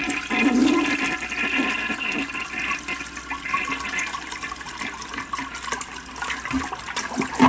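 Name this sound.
dog lapping; toilet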